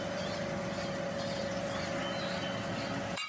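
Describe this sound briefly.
Hammer blows on steel in a truck trunnion shaft repair: about nine sharp strikes, each ringing briefly with a clear metallic tone, irregularly spaced.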